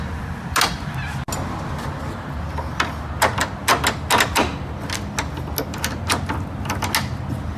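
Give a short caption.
Metal clicks and clacks of a screwdriver and the parts of an old Weiser key-in-knob handleset being worked as the lock is refitted to a door. Scattered single clicks, with two dense runs of rapid clicking.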